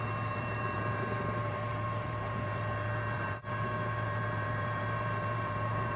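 Steady drone of an aircraft's engine heard from aboard, a low hum with several steady tones above it, dropping out for an instant a little under three and a half seconds in.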